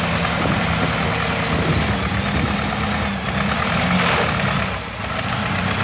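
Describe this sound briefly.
Clark G500-Y55 LPG forklift engine running while the truck is driven, its speed rising and falling, with three brief drops in level.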